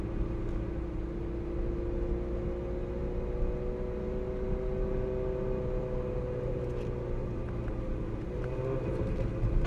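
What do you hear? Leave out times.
Ferrari 458's V8 engine with an aftermarket exhaust, heard from the car, running at a nearly steady engine speed.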